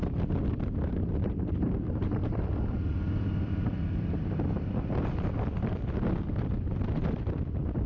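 Motorcycle engine running steadily under way, with heavy wind noise on the microphone.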